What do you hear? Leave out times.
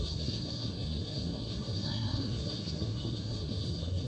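Rural morning ambience: a steady pulsing insect trill.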